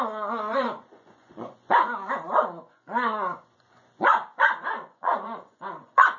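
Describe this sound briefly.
Puppies play-fighting, giving a run of short growly barks and yips in quick bursts, often two or three at a time, with brief pauses between.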